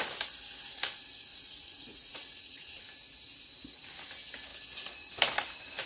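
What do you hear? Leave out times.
Insects chirring steadily in a high, continuous drone.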